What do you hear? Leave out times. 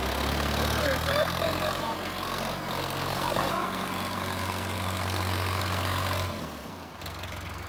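Sonalika tractor's diesel engine working under load.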